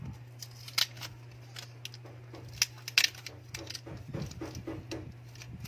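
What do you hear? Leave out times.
Light clicks and taps of a smartphone's plastic frame and a loose replacement LCD panel being handled and fitted.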